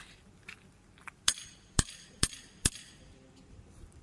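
Four sharp knocks about half a second apart from the metal earth-test spike being handled as the megger's P2 test lead is fastened to it.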